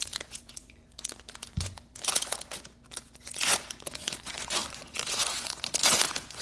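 Foil wrapper of a trading card pack being torn open and crinkled by hand: irregular crackling and tearing in uneven bursts, the loudest about three and a half and five and a half seconds in. A low thump about one and a half seconds in.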